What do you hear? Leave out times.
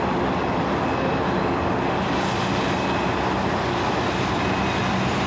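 Airport crash-rescue fire truck's diesel engine running steadily as the truck moves slowly, with a constant low hum of engine tones over an even roar.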